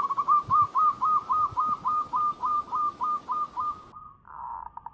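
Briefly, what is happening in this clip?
Zebra dove (perkutut) cooing.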